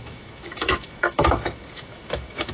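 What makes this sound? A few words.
screen printing frame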